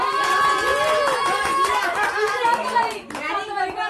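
A small group clapping rapidly while women's voices cheer over it in long, held calls. The clapping breaks off a little over three seconds in.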